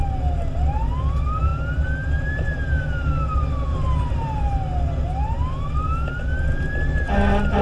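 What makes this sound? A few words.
siren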